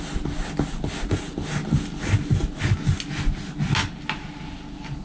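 Serrated bread knife sawing through a crusty tiger bread loaf: quick back-and-forth strokes, about four a second, each with a dry rasping crunch of crust. A sharper tap about three and a half seconds in, as the blade reaches the cutting board.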